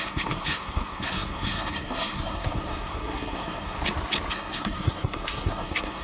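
A cat scrabbling and pattering, with light scratching taps throughout and a few sharp knocks and thumps, loudest about four and a half seconds in.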